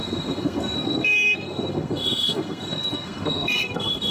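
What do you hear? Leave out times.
Road traffic heard from a moving two-wheeler: vehicle horns honking in short blasts several times.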